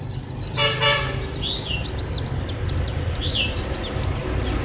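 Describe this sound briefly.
A caged white-eye singing.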